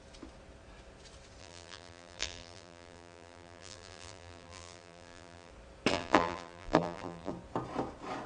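Cast aluminum intake manifold of a Jeep 4.0L straight-six being set down onto the cylinder head and worked over its locating studs. It is quiet at first with a single click, then from about five and a half seconds in comes a string of sharp metal clunks and knocks.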